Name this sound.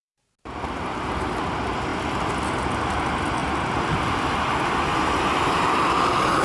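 traffic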